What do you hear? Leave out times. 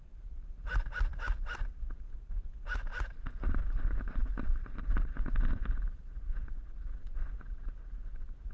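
AK-style airsoft electric rifle firing.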